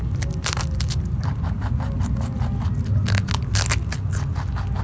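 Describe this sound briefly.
Lop-eared pet rabbit chewing a stalk of celery: rapid, crisp crunching clicks with a few louder crunches as it bites, over a low steady rumble.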